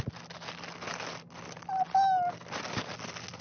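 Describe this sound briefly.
Clear plastic packaging crinkling and rustling as dog clothes are handled and unwrapped.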